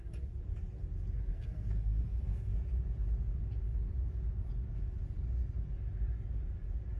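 Steady low rumble of a car driving, heard from inside the cabin, with a faint steady hum over it.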